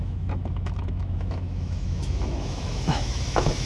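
Truck diesel engine running with a steady low rumble while compressed air starts hissing out of the engine fan's air clutch, faint at first and growing louder toward the end: an air leak at the fan clutch, which the driver concludes lies in the clutch itself. Two short knocks come near the end.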